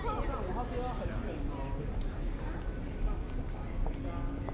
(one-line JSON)
{"title": "Chiang Kai-Shek Memorial Hall Station, Taipei - MRT stations", "date": "2013-06-14 18:43:00", "description": "in the MRT stations, Sony PCM D50 + Soundman OKM II", "latitude": "25.03", "longitude": "121.52", "altitude": "19", "timezone": "Asia/Taipei"}